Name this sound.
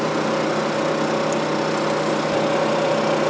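machine hum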